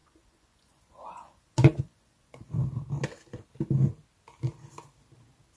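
Clear plastic tub of radish seeds handled on a table: a sharp plastic knock about one and a half seconds in, then a few short spells of seeds rattling and sliding in the tilted tub.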